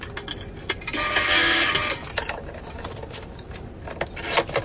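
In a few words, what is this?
cordless drill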